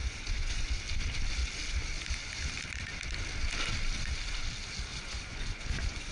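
Mountain bike ridden fast down a dirt trail: tyres rolling over dirt and the bike rattling, with wind buffeting the microphone. A quick cluster of sharp clicks and rattles comes about two and a half seconds in, and one more click near the end.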